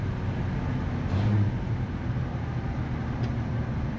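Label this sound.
truck engine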